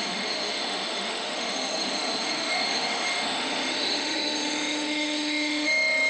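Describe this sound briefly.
Steel pipe induction annealing line running: a steady high-pitched whine with a fainter tone above it, over machinery noise and a lower hum that drops out and returns several times.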